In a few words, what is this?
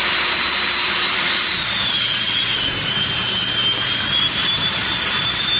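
table saw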